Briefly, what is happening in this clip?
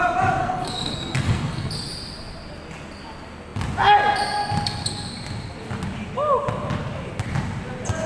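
Basketball dribbled and bouncing on a hardwood gym floor during a game, with repeated sharp impacts ringing in a large hall and players calling out to each other.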